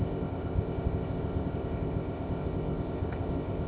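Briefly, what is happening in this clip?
Locomotive diesel engine idling steadily, heard from inside the cab as an even hum.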